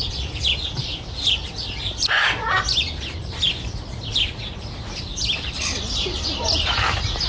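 Many small birds chirping in quick, overlapping short high notes, with one louder, harsher call about two seconds in.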